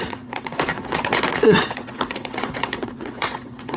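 Light, irregular clicks and crinkles of a plastic blister pack as the ties and tabs holding an action figure are pried at with a small hand tool, with a sharper click near the end.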